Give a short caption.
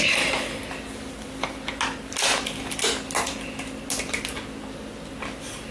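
Irregular small plastic clicks and snaps as fingers pick at and pry a Kinder Joy egg's plastic toy capsule, which is hard to open.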